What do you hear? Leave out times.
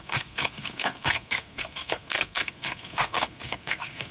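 A deck of oracle cards being shuffled hand to hand.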